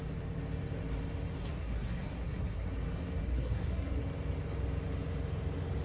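Single-deck bus heard from inside the passenger saloon while it drives along: a steady low engine and road rumble with a steady hum over it, growing a little louder about halfway through.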